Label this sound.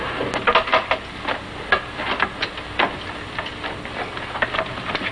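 rummaging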